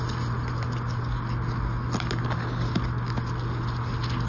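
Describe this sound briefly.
Light clicks and rustling of trading cards being handled and laid down by gloved hands, with a few sharper clicks, over a steady low hum.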